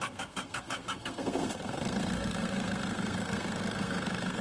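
Nissan ZD30DDTi 3.0-litre four-cylinder turbodiesel cranking on the starter with an even beat of about six pulses a second. It catches about one and a half seconds in and settles into a steady idle.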